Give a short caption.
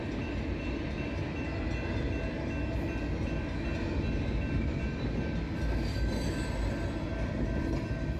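Freight train cars rolling past a grade crossing, a continuous rumble and clatter of wheels on the rails.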